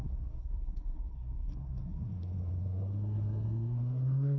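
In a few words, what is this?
car engine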